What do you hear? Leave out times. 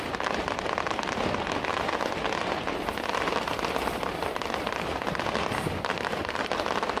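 Fireworks bursting and crackling without let-up, a dense stream of small cracks and pops, with crowd voices underneath.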